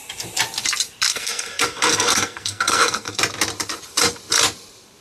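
Yamaha KX580SE cassette deck's buttons and tape mechanism clicking and clacking in an irregular run as the deck is set going and the heads come up into play.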